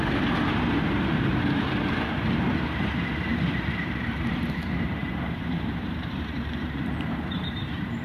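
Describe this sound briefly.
Class 37 diesel-hauled test train running past, with its wheels clattering over the rail joints.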